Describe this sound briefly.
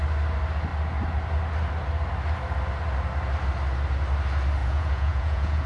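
Diesel locomotives of an approaching freight train.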